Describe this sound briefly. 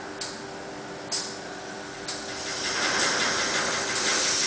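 Compressed air from a Pulsair mixing lance bursting up through the cap of fermenting red wine must.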